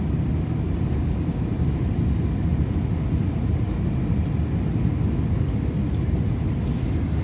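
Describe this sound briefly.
Steady low rumble of an Airbus A321's engines and rushing air, heard from inside the passenger cabin on the approach, with a faint steady hum running through it.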